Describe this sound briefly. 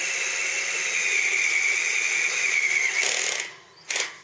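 Cordless drill boring a hole through the metal baffle cap of a motorcycle muffler.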